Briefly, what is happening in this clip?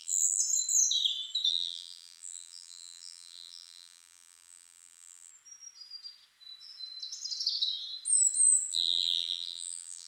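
Songbirds singing faintly.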